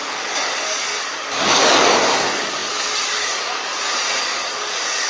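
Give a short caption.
Steady background hiss with faint voices now and then.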